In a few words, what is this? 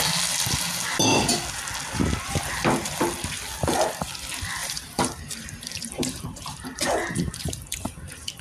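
frying pan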